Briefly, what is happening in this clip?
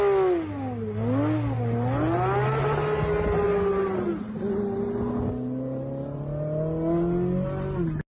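High-performance car engines revving hard, the pitch climbing and dropping again and again as the cars are driven and drifted, with some tyre squeal.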